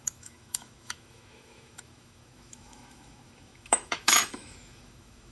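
Metal wrenches clicking and clinking against the nuts of a levelling screw as they are worked. A few light ticks come in the first two seconds, then a louder cluster of clinks about four seconds in, the last ringing briefly.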